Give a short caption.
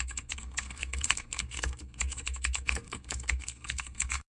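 Rapid keyboard typing.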